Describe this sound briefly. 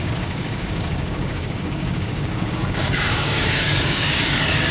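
Touchless car wash machinery and water spray heard from inside the car's cabin: a steady low rumble that slowly builds.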